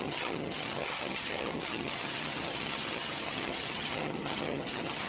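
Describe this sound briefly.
A 20-foot Narakasura effigy packed with some 200,000 firecrackers goes off in a dense, continuous crackle of bangs.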